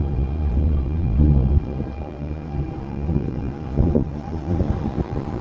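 NJ Transit Arrow III electric multiple-unit train standing at the platform, its onboard equipment running with a steady low hum and several thin, steady whining tones. Brief louder low bumps come about one and a half seconds in and again around four seconds in.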